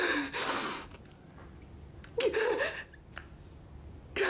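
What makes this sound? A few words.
woman crying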